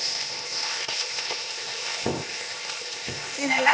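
Chopped onions sizzling in hot oil in a nonstick pan, stirred with a wooden spatula that knocks and scrapes against the pan a few times.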